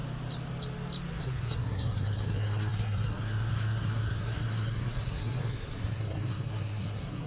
Binaural simulation of waterfront ambient. The polyphonic sound was created from a set of monaural sounds.